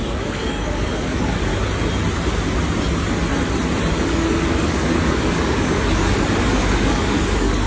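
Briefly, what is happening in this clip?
Steady low rumble of a moored Star Ferry's engines running.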